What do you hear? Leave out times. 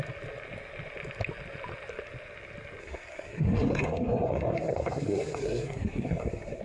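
Underwater water noise against a submerged camera.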